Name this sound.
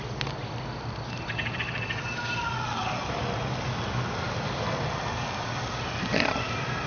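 frying bacon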